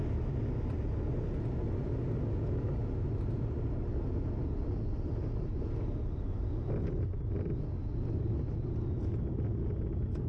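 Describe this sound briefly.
Cabin noise of a Dynamic WT9 light aircraft: the piston engine and propeller drone steadily with airflow noise through the final approach and the landing roll.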